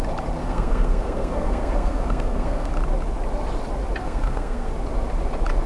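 Jeep Wrangler Rubicon engine running steadily at low trail speed on packed snow, a constant low rumble with occasional faint clicks and knocks from the vehicle jostling over the ruts.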